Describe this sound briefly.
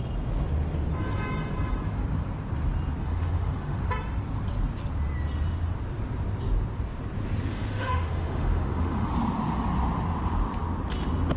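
Street traffic.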